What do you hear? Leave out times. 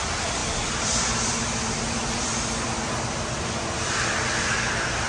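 Steady workshop background noise: a constant low machine hum under a broad hiss, with no clear changes.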